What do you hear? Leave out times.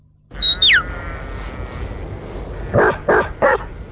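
Dog barking and howling in a steady rhythm.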